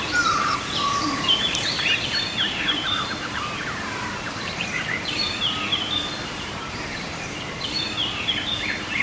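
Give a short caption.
Woodland birdsong.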